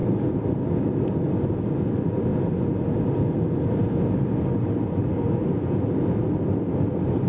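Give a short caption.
Steady cabin roar of an Airbus A320-214 on final approach, heard from a seat over the wing: its CFM56 engines and the rush of air over the airframe, with a steady hum running through it.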